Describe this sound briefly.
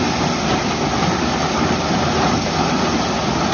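John Deere No. 5 corn sheller running steadily, belt-driven from a half-scale steam traction engine.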